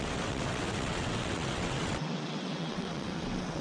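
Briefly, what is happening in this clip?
Whitewater rushing through a rocky boulder rapid, a steady noise of churning water.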